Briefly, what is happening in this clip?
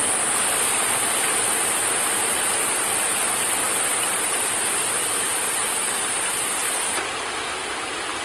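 Steady rushing of a dam spillway's rooster tail: water shot off the bottom of the concrete chute into a high plume of spray and falling back.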